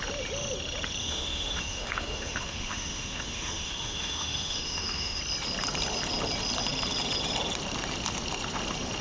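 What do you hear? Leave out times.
Trail-camera night ambience.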